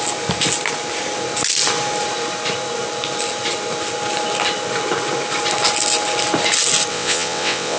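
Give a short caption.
A kitten's claws scratching and scrabbling on a fabric cover and a knitted toy as it wrestles with the toy, in short scratchy bursts.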